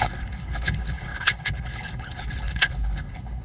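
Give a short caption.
Hard plastic clicks and taps as a replacement carbon-fibre-look radio and AC control panel trim is handled and fitted against the dash.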